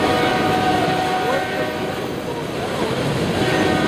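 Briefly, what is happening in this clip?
Empty coal hopper cars rolling past with steady wheel-on-rail clatter.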